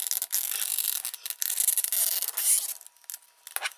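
Plastic tail of a Playmates Godzilla Terrestris figure being pushed and twisted onto its tail pin: plastic scraping and rubbing on plastic in irregular strokes. The scraping eases off about three seconds in, with a couple of clicks as the tail seats.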